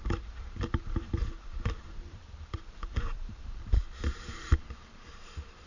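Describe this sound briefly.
Low throbbing rumble with irregular knocks and two short gusts of hiss: wind buffeting and handling noise on the microphone of an action camera swung about on a pole.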